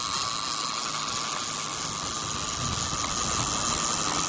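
Multiplier fishing reel being wound in steadily with a fish on the line: a continuous whirring hum with hiss.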